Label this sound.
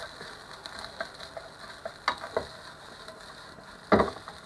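stir-frying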